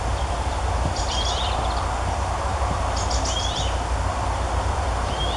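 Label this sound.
bird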